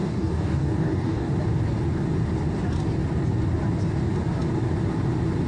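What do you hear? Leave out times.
Steady low rumble of a Boeing 747-400's engines and rushing air heard inside the passenger cabin during the descent to land, with a steady hum running through it.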